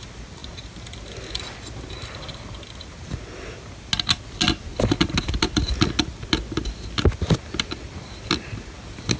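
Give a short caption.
Screwdriver working the terminal screws on a fire alarm strobe's metal mounting plate: irregular small clicks and scrapes of metal on metal, with a few sharper clicks scattered through.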